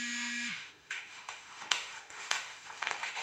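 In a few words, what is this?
scissors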